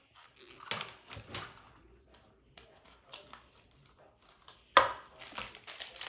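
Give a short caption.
Crinkling of plastic and paper LEGO packaging handled in short stretches, with occasional sharp clicks.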